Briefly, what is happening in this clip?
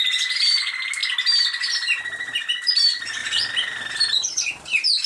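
Male American Singer canary singing in the style of a roller canary, with its beak closed.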